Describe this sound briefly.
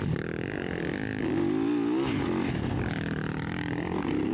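Yamaha YZ450F's single-cylinder four-stroke engine, heard from on board, revving up and dropping back again and again as the rider accelerates, shifts and rolls off the throttle.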